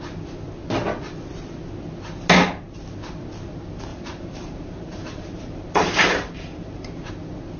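Handling noise while hair is braided on a mannequin head. Faint rustles and ticks of the hands in the hair, a sharp knock about two seconds in, and a short scraping rustle about five and a half seconds in.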